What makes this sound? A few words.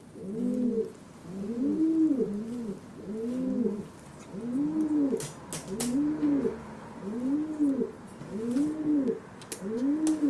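pigeon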